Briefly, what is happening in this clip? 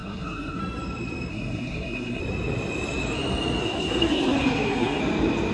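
New York City subway train running, getting steadily louder, with a rumble under several high steady whining tones that come in one after another, each higher in pitch than the last.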